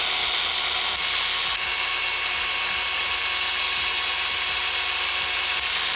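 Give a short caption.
Rupes Bigfoot mini dual-action polisher running steadily at speed with a high whine, its microfiber pad loaded with M105 compound working against car paint to cut out wet-sanding marks. The pitch shifts slightly a couple of times as the load on the pad changes.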